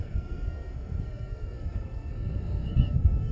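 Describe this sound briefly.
Airflow buffeting the camera's microphone during a tandem paraglider flight: a steady, uneven low rumble, with a faint thin steady tone in the background.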